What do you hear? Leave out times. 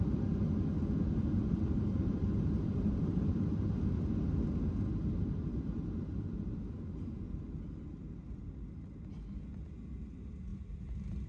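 Cabin noise of a Boeing 737-700 rolling on the ground after landing: a loud, steady rumble from its CFM56 engines and the airframe.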